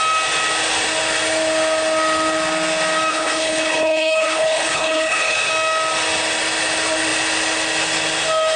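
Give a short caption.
CNC router spindle whining at high speed as its bit carves a wooden board, over a steady hiss of cutting. The whine drops out briefly several times and comes back.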